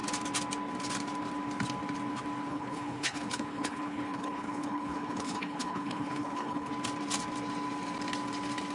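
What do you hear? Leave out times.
Metal kitchen tongs clicking and scraping against a stainless-steel pot as chicken wings are picked out one by one, with scattered sharp clicks over a steady hum.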